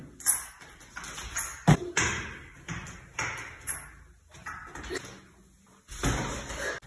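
A string of irregular thumps and knocks, the sharpest about one and a half seconds in, with a heavier, longer thud near the end.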